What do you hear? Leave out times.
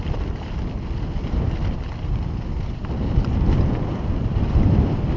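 Bicycle rolling over a rough gravel and dirt track: tyres crunching over stones and the bike rattling, with wind buffeting the microphone.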